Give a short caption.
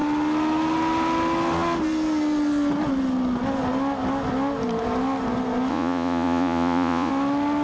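Legends race car engine heard from inside the cockpit, running at steady low revs.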